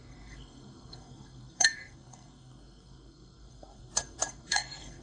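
A metal teaspoon clinking against a ceramic mug while scooping crushed dried nettles: one sharp clink about two seconds in, then three quick clinks near the end.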